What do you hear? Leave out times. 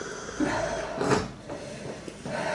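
People breathing hard and sniffing through the burn of hot fresh chili peppers they have just eaten.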